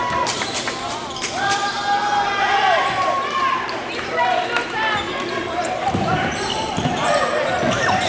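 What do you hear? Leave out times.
Live basketball game sound: a ball dribbled on a hardwood court, sneakers squeaking on the floor, and players' voices calling out.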